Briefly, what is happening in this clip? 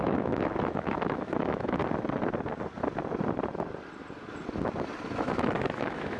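Riding on a BMW F650 motorcycle: wind rushing and buffeting over the microphone with the engine running underneath.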